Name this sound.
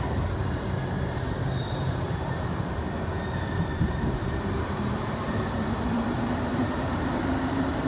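metro train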